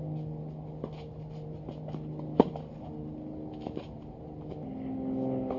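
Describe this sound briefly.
Tennis ball struck by a racket.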